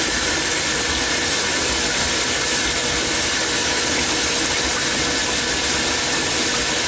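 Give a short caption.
Brastemp 14 kg top-load washing machine filling: water pours in from the rim around the drum onto a load of jeans, making a steady splashing hiss.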